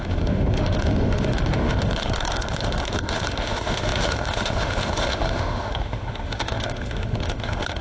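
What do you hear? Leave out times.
Mountain bike ridden fast down a dirt forest trail, heard from a camera on the rider.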